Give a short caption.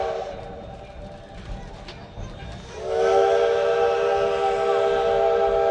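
Steam locomotive whistle blowing two long blasts, each a held chord of several tones.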